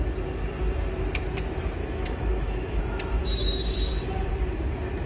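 Steady background hum and noise, with a few light clicks in the first half and a brief faint high whine near the middle.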